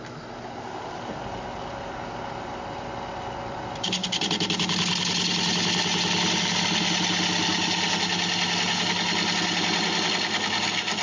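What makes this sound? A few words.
wood lathe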